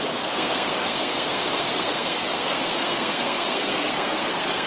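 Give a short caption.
Mountain waterfall rushing steadily, a constant noise of falling water.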